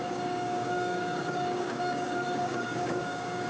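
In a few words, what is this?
hydraulic press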